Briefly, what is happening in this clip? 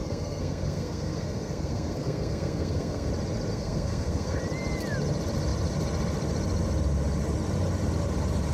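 Griffon 12000TD passenger hovercraft approaching and running up onto its landing pad, the steady rumble of its engines, ducted propellers and lift fans growing louder as it nears.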